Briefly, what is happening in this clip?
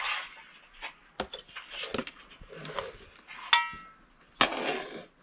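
A metal ladle and metal cooking pot knocking and clinking as rice is served out.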